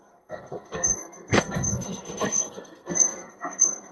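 Cloth and plastic wrapping rustling in irregular bursts as a printed muslin suit is handled and unfolded, with one louder rustle about one and a half seconds in. Faint short high peeps sound now and then.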